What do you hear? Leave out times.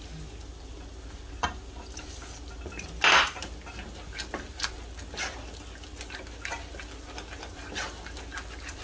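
A spoon clinking and scraping against a saucepan as béchamel sauce is stirred vigorously.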